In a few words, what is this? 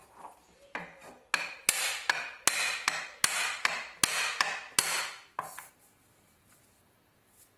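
hammer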